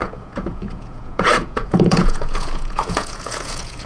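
Packaging being handled: a few light knocks, then about a second and a half in a rough tearing and crinkling lasting a little over two seconds, as a sealed hockey card hobby box is taken from its cardboard case and its plastic wrap torn.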